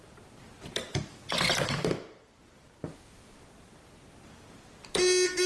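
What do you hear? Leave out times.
Upgraded wooden useless box at work: sharp clicks from its switch and mechanism, and short bursts of motor whirring as the lid lifts and the arm comes out.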